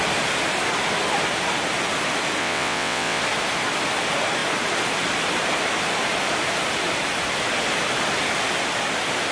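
Steady rain on a corrugated metal market roof: an even, unbroken rushing hiss.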